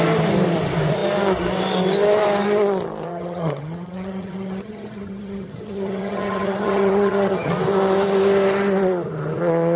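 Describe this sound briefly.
Rally car engines on a gravel stage, revving hard and falling back again and again through gear changes and lifts, with the rush of a car passing close early on.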